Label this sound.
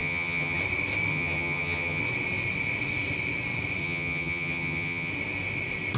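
spoon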